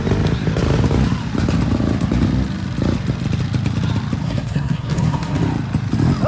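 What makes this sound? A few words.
motorcycle engine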